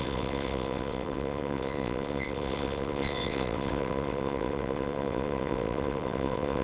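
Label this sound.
train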